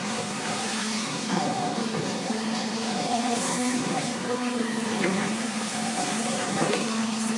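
Construction machinery engine running at a steady speed, a constant droning hum with a few faint knocks.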